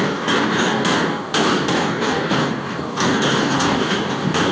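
Repeated sharp bangs, about eight at uneven spacing with a short gap near the middle, each followed by a brief ringing decay.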